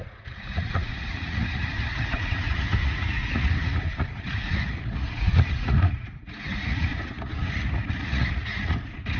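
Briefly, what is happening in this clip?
A dog barking and yipping in quick runs of short calls. In stretches between the runs, a remote-control toy car's motor runs steadily.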